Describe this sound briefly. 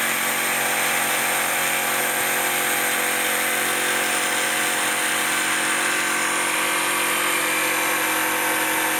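Hitachi electric jigsaw running and cutting through plywood: a steady motor whine over the rasp of the reciprocating blade.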